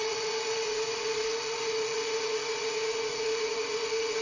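DeWalt 13-inch thickness planer's motor and cutter head running at full speed with a steady, unchanging whine.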